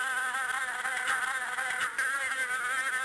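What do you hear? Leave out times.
A fly buzzing without a break, its pitch wavering up and down.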